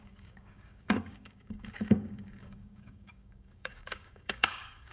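ABS plastic chassis plates of a snap-together robot kit being handled and pressed together: scattered plastic clicks and taps, the loudest a sharp snap about four and a half seconds in.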